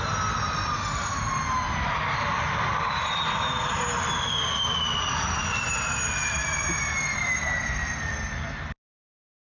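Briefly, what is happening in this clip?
Gen2 Formula E cars passing one after another, each electric drivetrain giving a high whine that slides down in pitch as the car goes by, with several cars overlapping.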